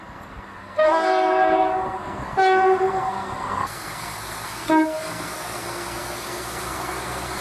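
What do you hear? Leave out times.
Several short two-tone train horn blasts from different passing and approaching trains, each a few held notes sounded together, some single toots and some in quick pairs. Before the first blast, a passing train runs with a steady rumble.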